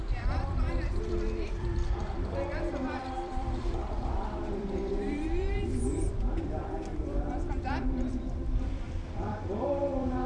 berlin, bürknerstraße: eckkneipe - the city, the country & me: pub
senior dancing at an old school pub
the city, the country & me: may 2008
21 August 2008